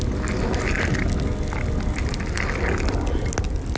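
Wood fire crackling under a large cauldron of boiling pomegranate juice, with scattered sharp pops, two of them strong near the end, over a steady low rumble.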